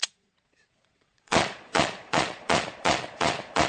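A short click, then seven shots from a locally made 30 bore (7.62×25mm Tokarev) steel semi-automatic pistol, fired in quick succession about 0.4 s apart, each with a brief echo.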